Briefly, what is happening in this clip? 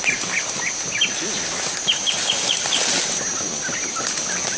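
Forest ambience: small birds chirping in short repeated notes.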